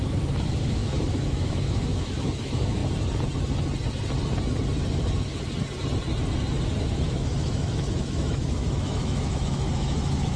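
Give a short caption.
Light helicopter in flight heard from inside the cabin: engine and rotor making a loud, steady low drone that holds level throughout.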